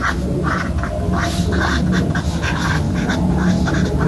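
Pen writing on paper on a clipboard: faint, irregular short scratching strokes as words are written out.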